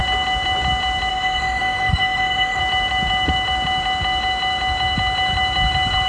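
Dutch level-crossing warning bell ringing steadily while the barriers are down, with a low rumble and a few soft thumps underneath.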